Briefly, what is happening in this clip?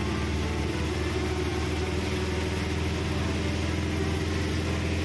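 An autorickshaw's small engine runs steadily, heard from inside the passenger cabin, under a constant hiss of rain and tyres on the wet road.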